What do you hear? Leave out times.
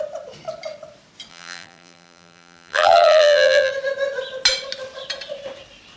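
A woman laughing in a high voice, in two long bouts with a short pause between them.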